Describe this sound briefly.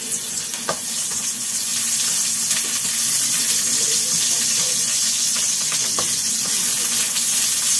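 Oil and sauce sizzling in a frying pan on a gas burner while a spatula stirs it.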